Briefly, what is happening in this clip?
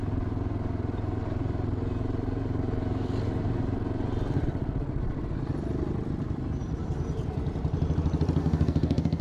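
Motorcycle engine running as the bike rides along and slows down.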